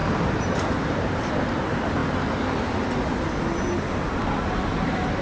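Steady road traffic noise from passing vehicles, with a couple of faint clicks about a half and one and a half seconds in.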